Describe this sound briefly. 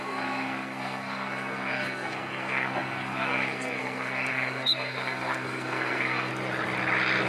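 An engine drones steadily in the background.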